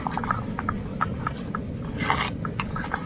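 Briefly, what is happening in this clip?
Hands handling packaging and camp gear: a run of small clicks and taps.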